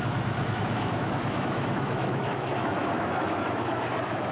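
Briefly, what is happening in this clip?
Electric-locomotive-hauled container freight train passing, its wheels clicking over rail joints.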